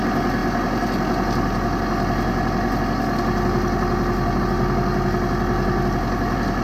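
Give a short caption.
New Holland Boomer 50 compact tractor's diesel engine running steadily under load while pulling a two-row corn planter through the soil.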